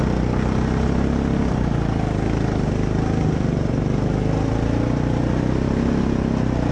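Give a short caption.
Go-kart engine running hard, its pitch rising and falling over and over as the kart accelerates and eases off through the turns of the track.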